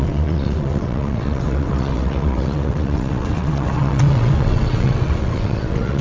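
A steady low background rumble, with a few faint clicks.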